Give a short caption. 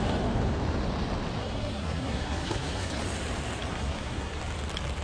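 Strong nor'easter wind gusts and rain buffeting a GoPro's microphone: a dense rushing noise that swells and eases with each gust.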